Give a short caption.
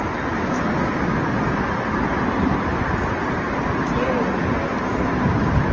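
City street traffic noise, a steady wash of passing cars.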